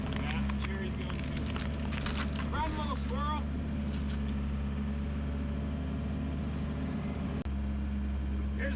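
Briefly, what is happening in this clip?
Excavator's diesel engine running steadily under load, heard from inside the cab, with hydraulics whining on and off as the boom works.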